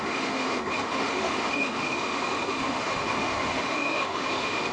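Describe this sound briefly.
Handheld electric air blower running steadily, its motor whining at a fixed pitch over the rush of air, blowing dust out of a car's pleated paper air filter.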